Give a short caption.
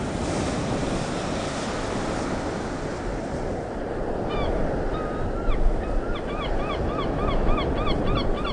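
Waves washing on a beach as a steady surf noise.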